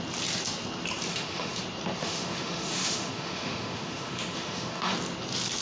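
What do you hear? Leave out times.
Fingers mixing rice with fish curry on a plate, making soft, wet squishing sounds.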